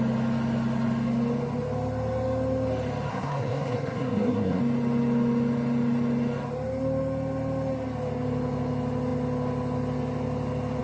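Telescopic-boom crane's diesel engine running under load while hoisting a heavy jaw crusher, the engine note stepping up and down a few times as the operator works the lift.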